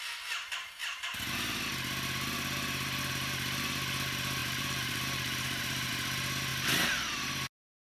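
Motorcycle engine starting, then settling into a steady idle. Near the end a brief throttle blip swells and falls away before the sound cuts off abruptly.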